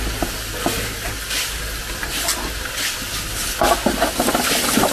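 Light taps and patter as chopped vegetables (green chillies, carrot sticks, shallots) slide off a paper-lined metal tray into a plastic basin, with a sharper knock about four seconds in and a run of small knocks after it.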